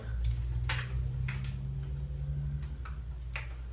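A few light clicks and taps from grocery items being handled, over a steady low hum.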